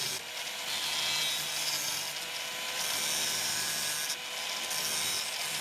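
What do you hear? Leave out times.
Angle grinder running with its abrasive disc grinding rust off the sheet-steel edge of a car's front fender, a steady motor whine under the harsh rasp of the disc on metal. The grinding rasp drops briefly several times while the motor whine holds steady.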